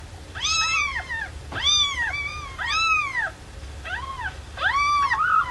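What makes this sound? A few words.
cat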